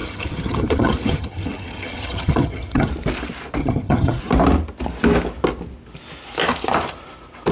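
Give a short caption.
Packaging being handled: a cardboard box with molded-pulp inserts and a plastic-bagged metal safe are pulled apart and set down on a wooden desk, giving scattered thumps and knocks with brief rustling in between.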